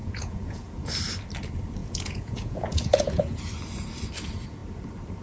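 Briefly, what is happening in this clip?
Pekingese dog faintly chewing and crunching a treat: small scattered crunches and clicks.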